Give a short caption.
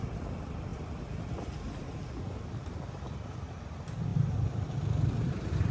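Wind buffeting the microphone on a moving motorcycle, with the engine running underneath.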